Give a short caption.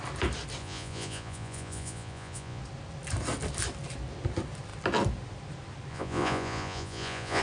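Knife slicing a banana into four pieces: scattered soft cuts and knocks of the blade.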